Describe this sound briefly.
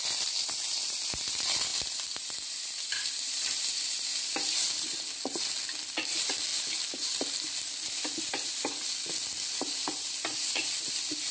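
Chopped shallots, garlic and ginger sizzling steadily in hot oil in a non-stick pot, being sautéed until they soften. A wooden spatula scrapes and taps against the pot again and again as they are stirred.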